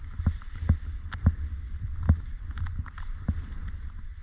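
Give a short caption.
Edges sliding and scraping over packed snow during a downhill run, with irregular clicks and knocks from bumps and a constant low wind rumble on the GoPro's microphone.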